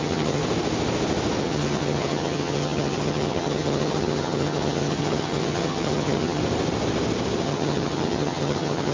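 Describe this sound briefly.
Robinson R44 Clipper II helicopter in cruise flight heard from inside the cabin: its six-cylinder Lycoming piston engine and rotors make a loud, steady drone with a low hum beneath.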